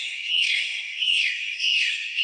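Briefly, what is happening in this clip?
Dolphin whistling.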